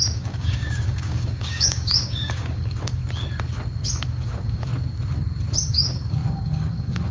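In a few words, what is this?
bird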